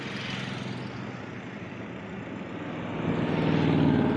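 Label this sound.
motorcycle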